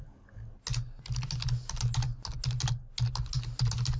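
Typing on a computer keyboard: a quick run of keystrokes starting about a second in, as a line of text is entered into a document.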